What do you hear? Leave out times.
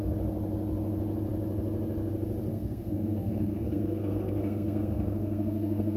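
Steady electric hum from a 220 V, 55 W pedestal fan running on its lowest speed, driven by a 1500 W inverter from a 12 V battery.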